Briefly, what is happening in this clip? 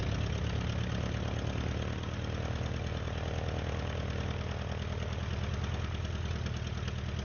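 GP-4 light aircraft's piston engine starting.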